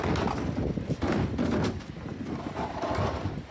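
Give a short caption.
Rear-loader garbage truck collecting plastic wheelie bins: a series of knocks and clatters of bins and lids at the bin lifter.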